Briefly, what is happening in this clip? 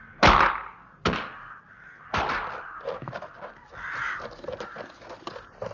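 Small-bore TOZ-8 training rifles firing single shots, more than a dozen at irregular intervals, some in quick pairs, each echoing off the concrete walls of a rifle range.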